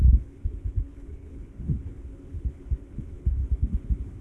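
Muffled, irregular low thumps and knocks over a faint steady hum: water slapping and bumping against a camera held at the surface of a swimming pool.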